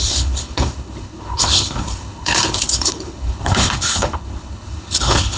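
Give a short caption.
Sheets of paper rustling and sliding on a wooden table, with a handful of sharp taps and knocks from a pen on the paper.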